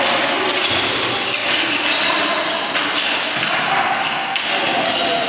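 Box lacrosse play echoing in an arena: repeated sharp clacks and knocks of sticks and ball against the concrete floor and boards, over a continuous din of shouting players and spectators.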